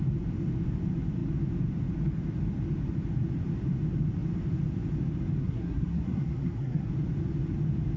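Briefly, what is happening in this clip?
Steady low drone of a turbofan jet airliner in flight, heard from inside the passenger cabin: engine and airflow noise with no change in pitch or level.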